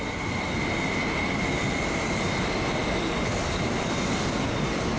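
MTR SP1900 electric multiple-unit train running into a station platform: a steady rumble of wheels on rail with a thin, steady high whine over it.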